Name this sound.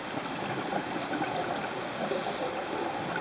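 scuba bubbles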